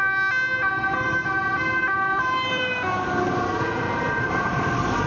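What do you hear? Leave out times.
Dutch police sirens sounding as police cars drive past on urgent calls, the siren alternating between two notes, with traffic and engine noise beneath.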